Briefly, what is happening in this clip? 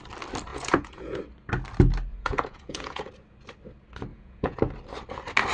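Packaging being unpacked by hand.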